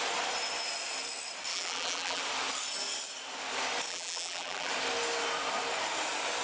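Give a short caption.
Workshop machines machining aluminium profiles.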